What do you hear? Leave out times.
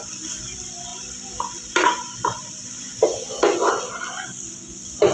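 A spatula stirring and mashing a boiled-potato and onion filling in a nonstick pan, with irregular knocks and scrapes against the pan.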